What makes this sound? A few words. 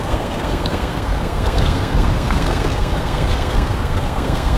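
water and wind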